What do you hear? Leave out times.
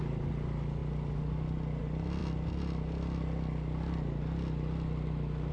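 Motorcycle engine running steadily, heard close up from the bike carrying the camera.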